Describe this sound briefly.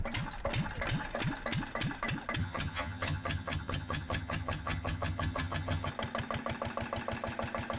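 Red single-cylinder stationary engine with twin flywheels starting.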